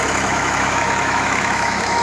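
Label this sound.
tractor engine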